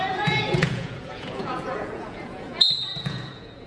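Referee's whistle: one sharp, steady blast lasting about a second, coming near the end, that signals the server to serve. Voices of players and spectators in the gym come before it.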